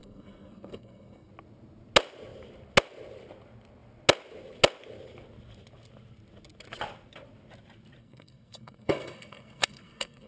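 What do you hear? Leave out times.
Wheeled plastic garbage can rumbling over gravel.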